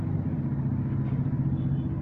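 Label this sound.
motor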